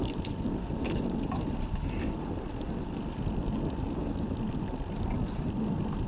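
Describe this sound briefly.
A boat's motor running steadily, mixed with wind noise on the microphone.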